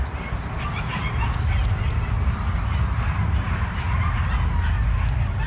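Wind rumbling on the microphone, with faint short high animal calls scattered through it.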